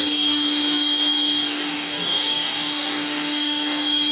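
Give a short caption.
WAP Ousada Plus 2200 electric pressure washer starting up.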